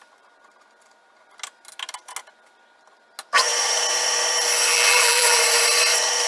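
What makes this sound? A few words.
drill press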